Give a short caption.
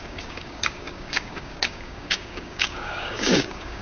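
Close-miked eating: many sharp wet clicks and smacks of chewing, with a metal spoon clinking against the earthenware stew pot and bowls.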